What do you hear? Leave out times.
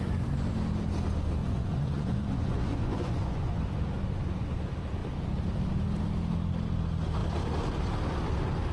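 Street traffic heard from a motor scooter waiting at an intersection: a steady low hum from the engines of idling and passing cars and motorbikes.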